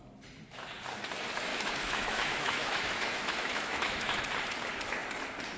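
Audience applauding, starting about half a second in and fading near the end.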